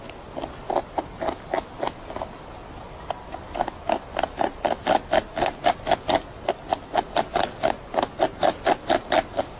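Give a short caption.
A beaver gnawing a tree trunk.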